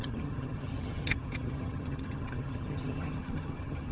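Steady low hum of a parked car running, heard inside the cabin, with one sharp click about a second in and a few faint ticks.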